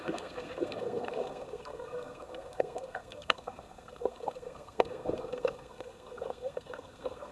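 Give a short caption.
Underwater sound picked up by a camera below the surface: water gurgling and bubbling around the microphone.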